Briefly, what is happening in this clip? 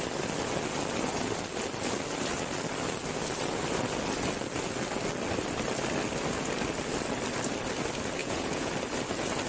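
Heavy monsoon rain pouring steadily, a dense, even hiss of downpour on roofs and pavement.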